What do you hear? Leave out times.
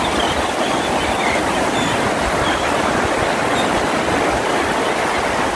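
Steady wash of surf, an even rushing noise with faint high chirps dotted through it.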